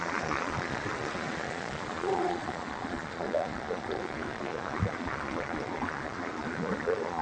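Mountain river rushing and splashing over boulders, a small cascade pouring into a rock pool: a steady flowing-water sound.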